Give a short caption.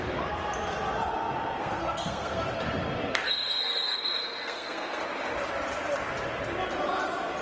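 Futsal game sound in a large echoing sports hall: ball kicks and bounces on the wooden floor, players' voices calling out, and two short high whistle blasts.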